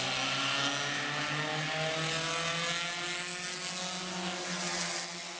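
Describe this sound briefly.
A field of four-cylinder stock cars running together at an even, moderate pace, their engines making one blended steady drone that drifts slowly up and down in pitch.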